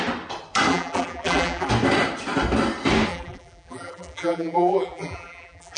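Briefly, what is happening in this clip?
Kitchen handling noises.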